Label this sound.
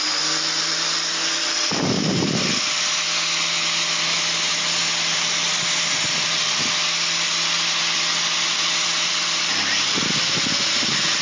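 angle grinder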